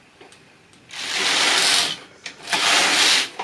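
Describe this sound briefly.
Passap E6000 knitting machine's lock being pushed by hand across the needle beds.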